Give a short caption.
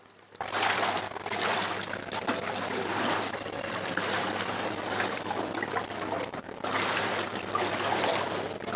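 Water sloshing and splashing as people wade into a baptistery pool.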